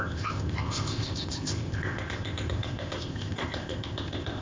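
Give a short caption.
Pomeranian puppy scratching and pawing at the wooden bars of a playpen: a rapid run of small sharp clicks and scratches.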